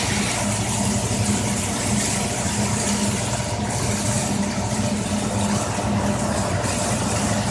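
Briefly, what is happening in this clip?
Steady hum of machinery running.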